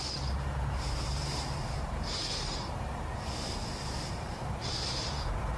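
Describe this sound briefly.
A person breathing close to the microphone.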